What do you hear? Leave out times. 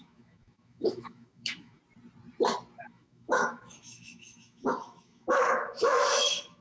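A dog barking.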